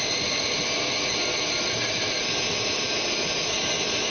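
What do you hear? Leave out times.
Z scale model steam locomotive running on a roller test stand: a high-pitched whine from its tiny electric motor and gears over the rollers' whirr.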